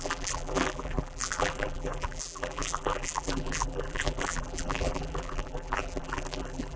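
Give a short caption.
Close-miked eating of soy-marinated whole prawns: shells cracking and peeling under gloved fingers, with wet biting and chewing of the meat, in a quick, irregular run of clicks and crunches.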